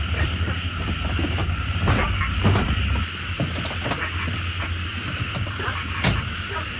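Steady night chorus of insects and frogs, with a fast, even pulsing chirp high above the chirring. A few sharp knocks break through, the loudest about six seconds in.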